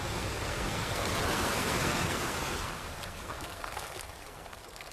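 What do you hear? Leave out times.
Sea waves washing.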